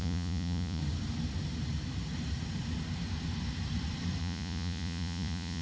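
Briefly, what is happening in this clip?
Jet engines of an Il-76 military transport heard from the ground as it flies away: a steady low rumble that slowly fades.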